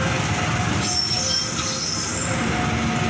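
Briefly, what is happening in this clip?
Indonesian passenger train coaches running past close by: a steady, loud rush and rumble of wheels on rail. Thin, squealing wheel tones come and go over it.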